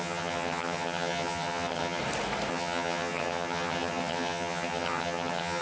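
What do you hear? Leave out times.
Steady rain falling on a campervan, heard from inside: an even, unbroken hiss of rain.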